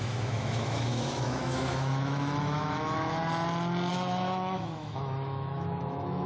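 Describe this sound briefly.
Race car engines accelerating hard past at close range, revving with the pitch climbing, briefly dropping at each gear change, and climbing again. The sound grows louder as the cars close in.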